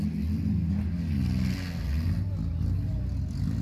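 Several demolition-derby cars' engines revving hard at once, their pitch rising and falling as they push against each other.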